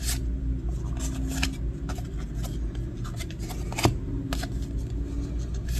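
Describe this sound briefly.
Glossy trading cards being flipped through by hand, one card at a time sliding off the stack with small clicks and scrapes at an irregular pace.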